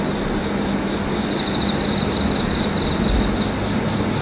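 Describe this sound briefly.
Night insects, crickets, trilling continuously in high steady tones.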